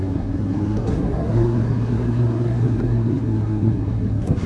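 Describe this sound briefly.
Mitsubishi Pajero Mini's engine heard from inside the cabin, pulling uphill on a winding road.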